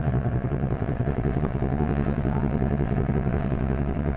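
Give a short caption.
Kawasaki Ninja 400's parallel-twin engine idling steadily, just after being started.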